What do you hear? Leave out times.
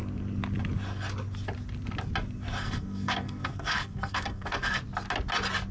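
Socket ratchet clicking in quick runs of strokes on the door hinge bolts, over a steady low hum.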